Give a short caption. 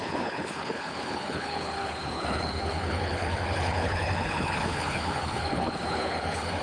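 A train running by with a steady low rumble and high, wavering wheel squeal.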